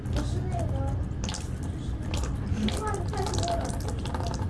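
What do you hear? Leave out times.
Water poured from a plastic bottle through a funnel and tube into the cooling-water inlet of a diode laser hair removal machine, trickling with many small clicks and splashes over a steady low hum.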